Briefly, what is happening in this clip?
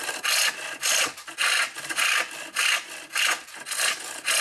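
A hook tool shaving a wooden bowl on a foot-powered pole lathe.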